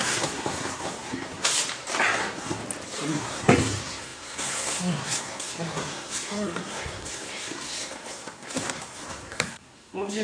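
Hurried scuffling, rustling and irregular knocks as a classroom cupboard is handled in a rush, the loudest knock a little over three and a half seconds in, with short breathy voice sounds between them.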